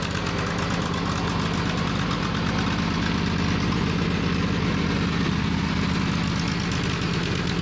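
The 20 HP Briggs & Stratton V-twin Intek engine of a John Deere L120 riding mower runs steadily under load while the mower is driven. It shows no response to wide-open throttle: the engine has no power under load.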